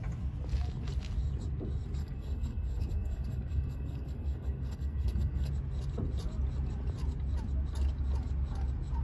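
Hands working in a backhoe loader's diesel engine bay: a sharp knock at the start, then light scraping and small ticks over a steady low hum.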